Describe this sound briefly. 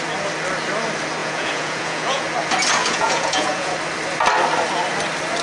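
Metal parts clinking, clicking and knocking at irregular intervals as a machine is rapidly put back together by hand, over a steady hum and a murmur of voices.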